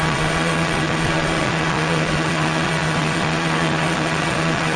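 A steady background hum: one strong low tone with fainter higher tones over a light hiss, unchanging throughout.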